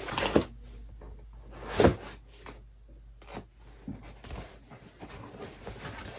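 Long cardboard shipping box being handled: a few knocks and scratchy scrapes of cardboard, the loudest about one and a half seconds in, as it is stood on end and its top flaps are worked open.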